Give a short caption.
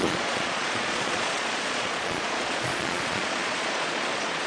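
Rough sea breaking against a seafront wall at a high spring tide: a steady rush of surf with several louder surges as waves hit the wall, and wind on the microphone.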